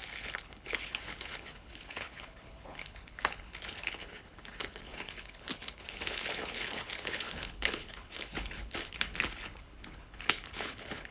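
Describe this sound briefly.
Small plastic packet crinkling and rustling as it is handled and opened by hand, with scattered sharp clicks.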